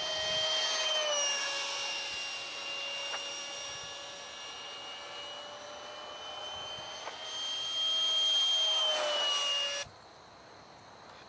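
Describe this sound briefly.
Detrum 70mm electric ducted fan of an RC flying-wing jet whining at high throttle as it makes four close passes.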